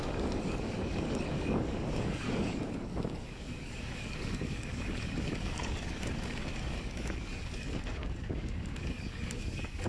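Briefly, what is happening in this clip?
Heavy wind buffeting on the camera microphone during a fast downhill run on a 2020 Specialized S-Works Enduro mountain bike, with its tyres rolling over a dry dirt trail.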